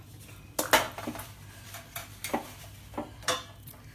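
Metal spatula scraping and clinking against a wok while fried chicken pieces are stirred through thick chilli chicken gravy. The strongest scrape comes about a second in, followed by several lighter ones, over a steady low hum.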